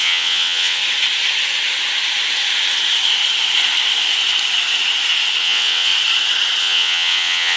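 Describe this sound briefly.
Tractor-driven multicrop thresher running while threshing maize cobs: a steady hissing rush with hardly any low rumble.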